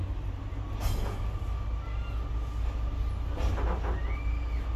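Pacer diesel railbus on the move, heard from its cab: a steady low rumble of engine and running gear, with two sharp knocks and a thin steady high whine setting in about a second in.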